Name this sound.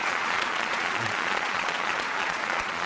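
applause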